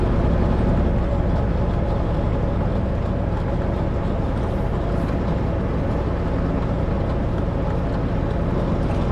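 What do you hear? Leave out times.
Kenworth W900L semi truck's diesel engine running steadily at cruise with road noise, heard from inside the cab.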